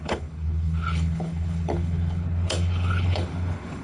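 A few sharp metal clicks as channel-lock pliers turn the crankshaft of an Echo PB-2100's small two-stroke engine, freshly freed from seizing with penetrating oil, over a steady low hum.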